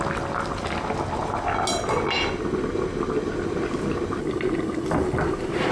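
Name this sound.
simmering stew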